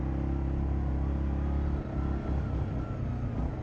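ATV engine running steadily under throttle on a dirt trail; about halfway through the steady engine note eases off and turns uneven.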